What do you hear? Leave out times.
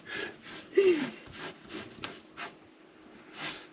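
Hands scrubbing a dusty mesh RV air-conditioner filter with a paper towel, in short scratchy rubbing strokes.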